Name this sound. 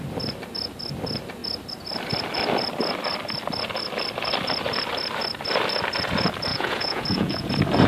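cricket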